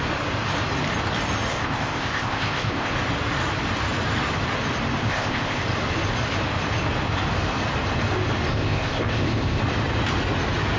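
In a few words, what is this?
freight train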